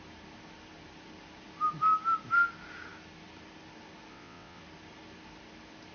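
A person whistling four short notes in quick succession, each a little higher than the last, about two seconds in.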